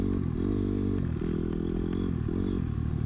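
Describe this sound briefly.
Dirt bike engine running on a trail ride, its pitch rising and falling constantly as the throttle is worked, with occasional knocks and clatter from the bike over rough ground.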